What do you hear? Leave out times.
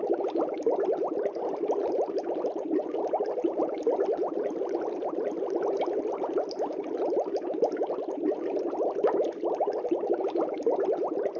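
Steady bubbling water: a continuous dense stream of small bubbles, even in level throughout.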